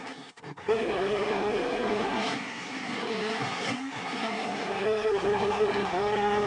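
Hand-held immersion blender puréeing peeled tomatoes and chopped onion in a glass bowl. It starts with irregular knocks as the blade meets the whole tomatoes, then the motor runs at a steady whine whose pitch wavers briefly near the middle.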